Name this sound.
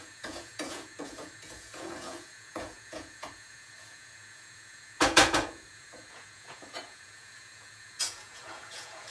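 wooden spoon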